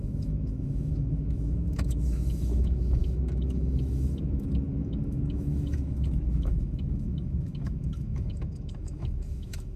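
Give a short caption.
Car driving, heard from inside the cabin: a steady low rumble of road and engine, with the engine's pitch rising a few times as it speeds up, and small scattered clicks and rattles.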